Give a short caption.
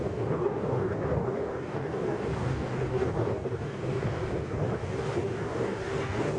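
A small boat under way: a steady motor drone with water rushing past the hull and wind buffeting the microphone, unchanging throughout.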